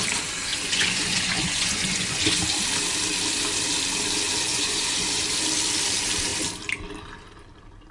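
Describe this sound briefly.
Hands being washed under a running tap into a sink.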